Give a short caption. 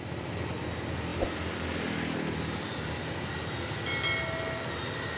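Maxxi Bimo 102 crawler combine harvester's diesel engine running steadily as the machine drives across the rice field.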